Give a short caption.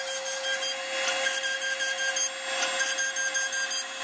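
Hurco 5-axis CNC mill's end mill cutting a metal die blank over a steady spindle whine.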